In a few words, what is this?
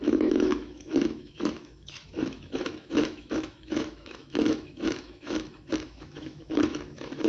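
ice chewing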